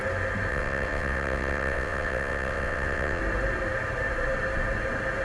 Water running through apartment building pipes and plumbing
I was in my sound booth (a walk in closet) recording voice overs when someone in an adjacent room or apartment used water in a bathroom. Sounds to me like the start of water flow after a toilet flush and then a separate water flow starting in the sink as the person washed their hands.
Recorded on a Neumann TLM 103 microphone through a Zoom H6 interface.
drain, water-pipe, sewage, field-recording, apartment-building, plumbing, pipes, flow, water, pipe, water-flow, urban